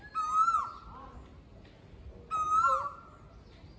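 Asian koel calling twice, two short loud calls about two seconds apart.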